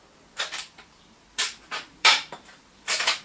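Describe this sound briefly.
Umarex Legends Cowboy CO2 lever-action rifle firing shot after shot through a chronograph: about ten sharp shots, irregularly spaced, with quieter clicks between them from working the action.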